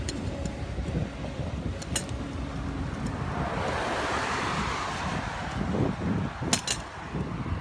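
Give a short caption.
Wind rumble on the microphone of a moving bicycle, with a few sharp clicks and rattles now and then.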